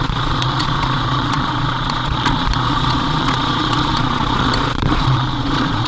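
Motorcycle engine running steadily at low speed, heard from a camera on the moving bike over wind noise, with scattered sharp ticks.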